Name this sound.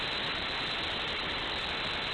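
static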